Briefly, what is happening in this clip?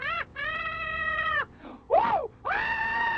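A high-pitched voice shrieking and warbling without words.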